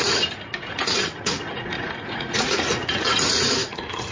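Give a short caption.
Glass marbles rolling along a wooden HABA marble run: a continuous wooden rolling rumble with many clicks and clinks as marbles knock against the tracks and each other.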